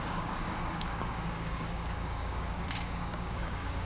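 Steady outdoor background noise with a low hum, broken by two faint, sharp clicks about a second in and near three seconds.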